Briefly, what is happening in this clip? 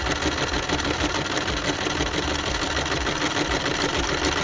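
Chaika 144A household sewing machine running steadily at speed, stitching through two layers of denim with a fast, even rattle of the needle mechanism.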